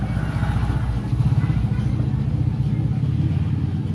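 Low, steady rumble of an engine running, a little louder from about a second in.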